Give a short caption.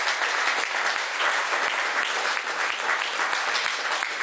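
An audience applauding.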